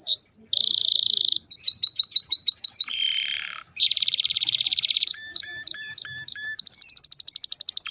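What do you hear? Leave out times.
Domestic canary singing.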